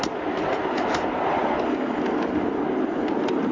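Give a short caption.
Miniature live-steam locomotive train under way: steady running and steam noise with frequent sharp clicks of wheels over the track.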